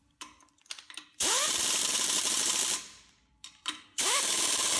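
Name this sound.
impact wrench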